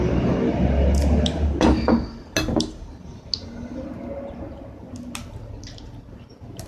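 Eating at a plate: cutlery clicks against the dish a few times, loudest around one and a half to two and a half seconds in, then fainter small clicks and squelchy chewing sounds.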